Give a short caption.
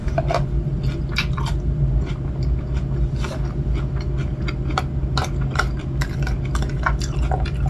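A person chewing crunchy iceberg lettuce salad close to the microphone: many small irregular crunches and mouth clicks.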